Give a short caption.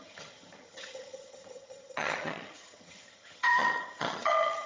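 A table tennis ball struck back and forth with frying pans.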